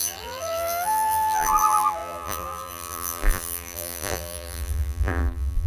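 A few whistled bird calls: short rising notes, then held notes and a quick warble. Then come several sharp clicks, and near the end a low rumble swells.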